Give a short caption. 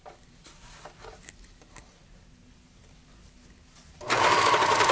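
A few faint clicks of fabric being handled.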